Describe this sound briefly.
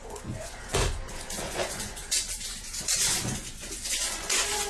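Handling noise on a tabletop.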